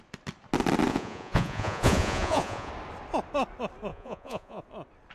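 Large aerial firework shells bursting: a quick run of crackles, then three loud booms in quick succession about one to two seconds in, each trailing off. After them, a crowd of onlookers exclaim with short falling calls.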